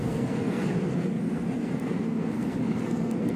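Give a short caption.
Subway train running, heard from inside the passenger car: a steady rumble of the wheels on the rails, with a faint clickety-clack.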